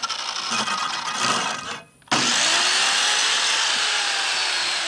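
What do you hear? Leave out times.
Kobalt miter saw motor running and cutting through 4-inch Schedule 40 PVC pipe in two long runs.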